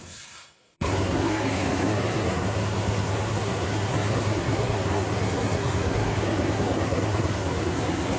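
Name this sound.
vibrating table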